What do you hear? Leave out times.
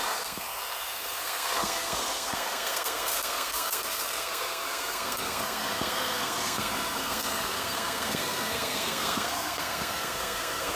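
Vacuum cleaner running with a steady motor whine while its bare hose end sucks up a pile of sand, glitter, plastic beads and coins from carpet, debris crackling and rattling up the hose.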